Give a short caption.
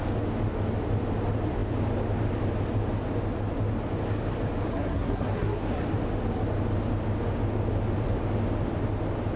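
A ship's engine running with a steady low drone, with wind noise on the microphone.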